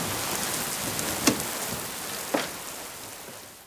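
Steady rain falling, with two sharp clicks about one and a half and two and a half seconds in, fading out toward the end.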